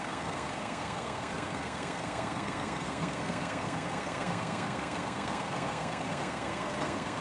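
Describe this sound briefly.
Flatbed truck's engine idling steadily.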